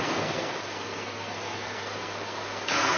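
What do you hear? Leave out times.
Arresting-system engine running and revving.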